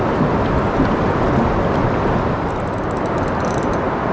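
Steady rushing noise of wind and moving river water around a small boat, with a brief run of fine, light clicks about two and a half seconds in.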